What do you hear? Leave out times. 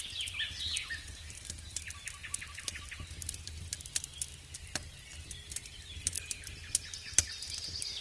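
Firewood crackling in a campfire, with scattered sharp pops over a low steady rumble.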